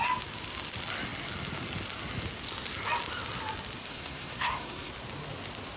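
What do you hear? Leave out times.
Wood campfire crackling faintly with a steady hiss and scattered pops.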